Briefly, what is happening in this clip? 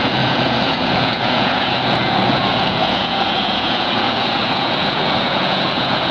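Heavy diesel engines of a Hitachi hydraulic mining shovel and a haul truck running steadily under load, a constant drone with a low engine hum beneath it.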